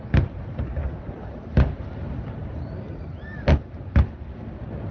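Aerial firework shells bursting: four sharp booms, the last two close together near the end, over a steady low background rumble.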